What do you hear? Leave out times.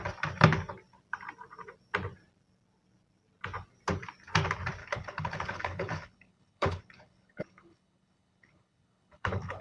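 Typing on a computer keyboard.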